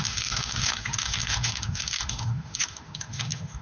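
Crinkling and crackling of a plastic bait packet being handled, the crackles dense for about the first two seconds, then sparser.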